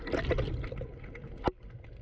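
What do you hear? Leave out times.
Water sloshing and bubbling, heard underwater through a GoPro in its waterproof housing: a muffled low rumble scattered with many small clicks and gurgles.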